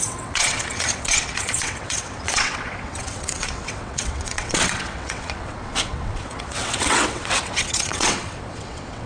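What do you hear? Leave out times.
Color guard drill rifle being spun, tossed and caught: sharp slaps and clacks of hands striking the rifle, coming irregularly and often several in quick succession, with a couple of short pauses.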